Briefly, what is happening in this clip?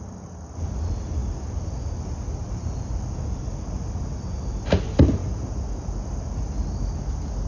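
A horsebow shot with a full-carbon arrow.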